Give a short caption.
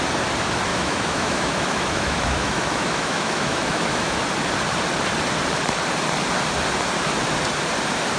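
Steady rush of flowing water, a stream or waterfall running below the bridge.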